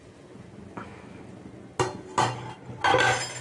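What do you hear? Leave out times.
Metal pot lid handled and set down: two light metallic clinks.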